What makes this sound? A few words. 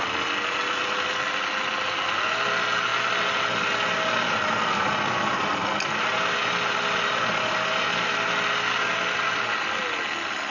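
stand mixer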